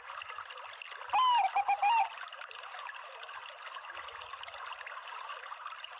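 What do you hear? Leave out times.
Bangkok-type zebra dove (perkutut) cooing.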